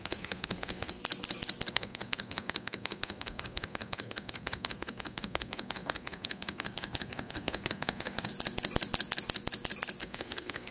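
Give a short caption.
Single-cylinder solenoid model engine running, its plunger clacking in and out of the coil as it turns the crank and flywheel.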